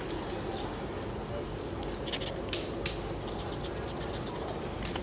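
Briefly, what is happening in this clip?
Outdoor forest ambience with a steady background hum.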